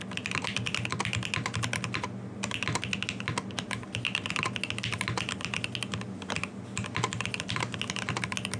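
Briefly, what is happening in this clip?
Fast, continuous typing on a Typ65+ Prototype V2 custom mechanical keyboard: OP Black switches with MP68 springs on an FR4 plate, gasket and top mount, with GMK keycaps.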